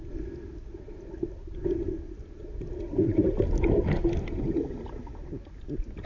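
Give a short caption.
Muffled underwater noise picked up by an action camera in its waterproof housing as it moves through the water: gurgling, rushing water with a few sharp knocks.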